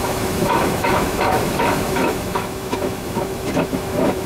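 A large nut being turned onto the steel steering-pivot bolt of a dump cart: a run of short metallic clicks, about three a second.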